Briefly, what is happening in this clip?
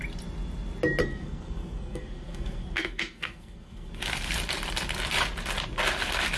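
Plastic breast pump parts clicking and knocking against a glass mason jar while breast milk is poured from the pump bottle into the jar.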